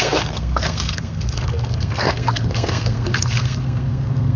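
A hand splashing in shallow creek water after a landed trout, several short splashes over the steady rush of the flowing creek.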